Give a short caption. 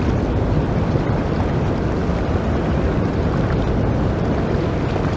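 Steady rushing of a fast river current running over rapids, with a shifting low rumble of wind on the microphone.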